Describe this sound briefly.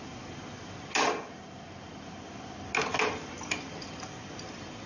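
Sharp mechanical clicks from the controls of a Beocord 2000 De Luxe reel-to-reel tape recorder being worked by hand.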